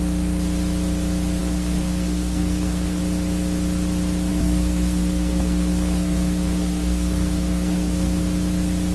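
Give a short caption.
Steady low electrical hum with faint hiss from the old videotape transfer, broken by a few faint ticks.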